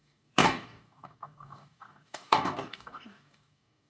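Partly filled plastic water bottles flipped onto a wooden floor: two sharp thuds as they hit, about half a second and two and a half seconds in, with lighter knocks between and after.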